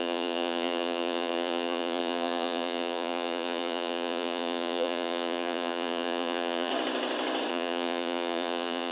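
Stihl MS 261 C-M chainsaw's two-stroke engine running steadily with the chain brake on, warming up from a cold start before its M-Tronic recalibration.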